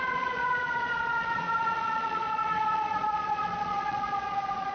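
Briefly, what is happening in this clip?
Fire truck siren wailing. It winds up quickly.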